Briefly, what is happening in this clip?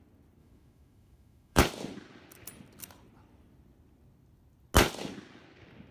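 M1917 Enfield bolt-action rifle firing .30-06.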